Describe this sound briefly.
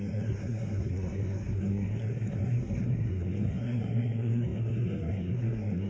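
City bus engine and drivetrain running under way, heard inside the cabin.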